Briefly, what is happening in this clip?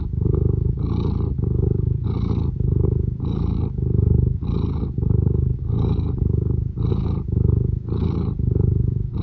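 Tabby cat purring steadily close up.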